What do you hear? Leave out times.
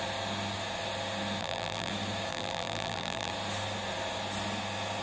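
Bakery machinery running with a steady electric motor hum, an even drone that does not change in pitch or level.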